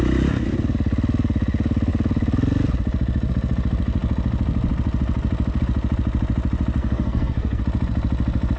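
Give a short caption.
2019 KTM 450 dirt bike's single-cylinder four-stroke engine running at a steady pace, heard from a helmet-mounted camera.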